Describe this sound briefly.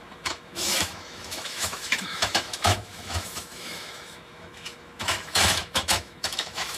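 Paper being handled and cut on a sliding paper trimmer: rustling and sliding of cardstock, with scattered clicks and a few sharp clacks of the cutting arm.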